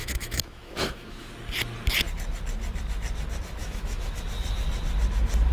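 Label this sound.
file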